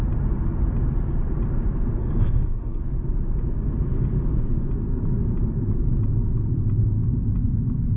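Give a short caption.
A 2024 Mercedes-Benz C220d on the move, heard from inside the cabin: a steady low rumble of tyre, road and engine noise from its four-cylinder diesel.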